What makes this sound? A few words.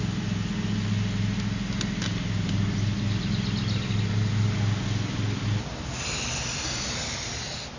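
motor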